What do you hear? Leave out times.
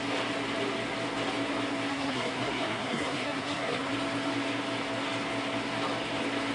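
Steady hum of saltwater aquarium equipment running, with a constant hiss behind it; it does not change.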